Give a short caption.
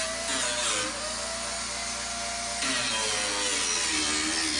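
Small handheld disc sander grinding down the fiberglass leading edge of a kitplane's horizontal tail. Its motor whine dips in pitch and climbs back again and again as the disc is pressed onto and eased off the skin, over a steady gritty hiss.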